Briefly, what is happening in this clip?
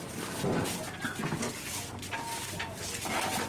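Irregular knocks and clatter of flight-case gear being handled: the road-case lid and the mixing desk's case being moved and set down.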